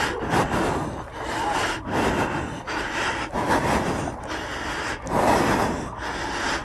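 Heavy, ragged breathing with rough rubbing and handling noise on a handheld phone's microphone. It comes in uneven surges with short lulls, with no distinct shots or impacts standing out.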